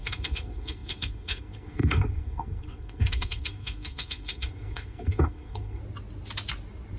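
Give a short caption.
Small serrated knife paring skin off a raw potato held in the hand.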